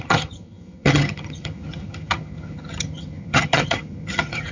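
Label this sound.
hammer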